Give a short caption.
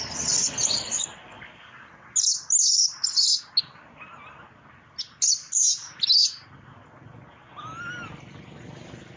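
Infant macaque screaming in shrill, high-pitched bursts, about a dozen clusters of rapid squeals with short pauses between.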